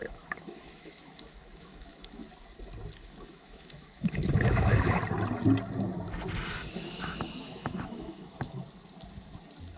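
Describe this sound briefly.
Diver breathing through a scuba regulator underwater.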